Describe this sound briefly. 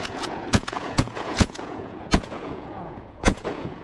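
A volley of shotgun fire from several guns.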